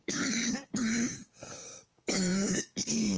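A man coughing and clearing his throat in a run of about five coughs, each under half a second, one of them fainter than the rest.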